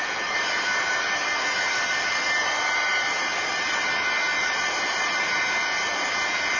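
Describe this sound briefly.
Handheld craft heat tool blowing steadily: an even rush of fan noise with a faint steady whine, drying wet colour on craft pieces.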